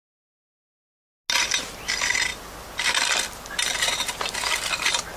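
Silence for the first second and a half, then a long-handled shovel scraping gravelly dirt in a quick series of strokes, metal blade grating over stones and soil.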